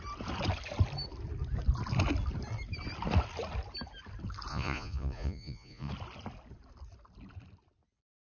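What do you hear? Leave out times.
Water splashing and lapping around a raft on a river.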